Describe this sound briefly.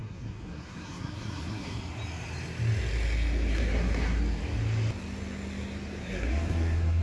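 Deep bass from a giant 'sound horeg' speaker stack being sound-checked.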